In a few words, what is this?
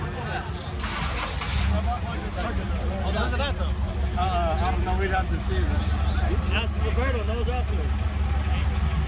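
car engine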